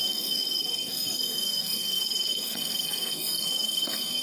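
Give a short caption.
Steady, unbroken high-pitched insect trilling. A few faint, soft taps come from hands working dough in a metal bowl.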